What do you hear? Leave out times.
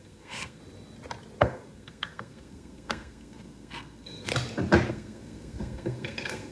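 Intermittent clicks and taps of a plastic multimeter case being handled and knocked on a stone countertop, with short runs of a DeWalt cordless screwdriver working as it snugs down the case screws.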